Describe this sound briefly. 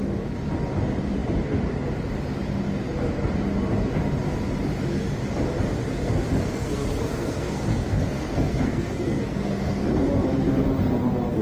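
E7 series Shinkansen train rolling slowly along the platform, a steady rumble of wheels and running gear with a low hum.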